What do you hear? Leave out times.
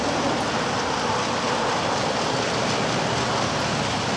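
G-scale model freight train running on an outdoor garden railway.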